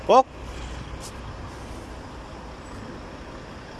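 A man's short rising call, like an 'eh?', about a third of a second in, over a steady low rumble.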